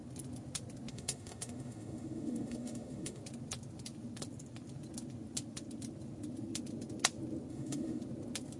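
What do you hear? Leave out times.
Campfire of small sticks crackling with scattered snaps under a hanging cooking pot. Several times the pot's metal lid clinks and clanks with a brief ring as it is handled with a metal hook.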